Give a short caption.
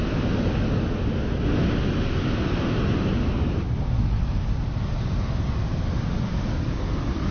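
Breaking ocean surf, a steady rush of noise, with wind buffeting the microphone; its character shifts abruptly a few times.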